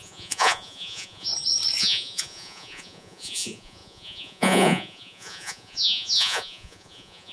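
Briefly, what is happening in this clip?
Small birds chirping and tweeting in short, scattered high calls.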